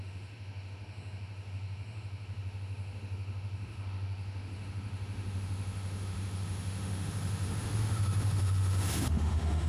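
A passenger train approaching and drawing into the station with a low, pulsing engine rumble that grows steadily louder. A high steady whine joins about halfway through. A brief sharp sound comes near the end as the locomotive reaches the platform.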